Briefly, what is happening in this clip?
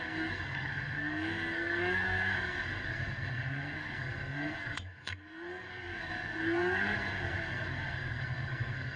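Snowmobile engine running along a trail, its pitch rising and falling with the throttle. A few sharp knocks cut through, and the engine briefly drops off after some of them.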